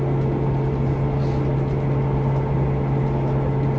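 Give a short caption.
Cabin noise of a British Rail Class 158 diesel multiple unit running at speed: a loud, steady low drone from the underfloor diesel engine over the rumble of the wheels on the rails.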